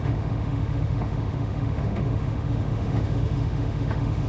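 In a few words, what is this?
vehicle engine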